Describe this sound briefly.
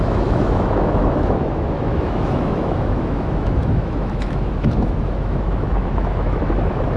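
Wind on the microphone and choppy sea washing around a kayak, with surf breaking on a rocky shore.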